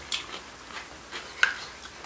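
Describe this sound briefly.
Table eating sounds: spoon and chopsticks clicking and tapping against bowls in scattered sharp ticks, with chewing in between.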